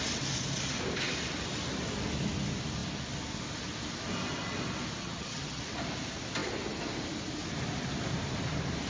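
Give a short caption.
Steady factory-floor noise of automatic overlay welding machines running: a hissing, crackling haze from the welding arcs cladding chromium carbide wear plate.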